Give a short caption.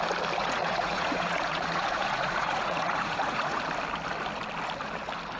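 Tyres of an ICE Adventure HD recumbent trike rolling slowly through shallow floodwater on a paved road.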